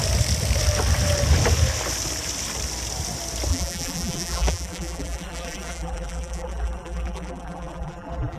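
Hyster E2.00 battery-electric forklift driving on wet gravel, its tyres hissing and crunching over a high steady whine. It is loudest at first, close by, and fades as the truck moves away.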